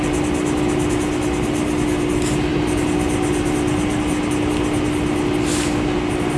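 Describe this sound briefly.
Colored pencil scratching on paper in many small, quick shading strokes, over a steady low hum.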